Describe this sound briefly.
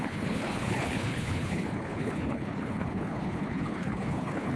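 Rough Atlantic surf breaking and washing against a concrete seawall in a continuous rushing roar, with wind buffeting the microphone.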